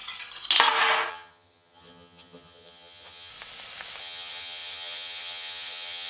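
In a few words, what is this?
brush scrubbing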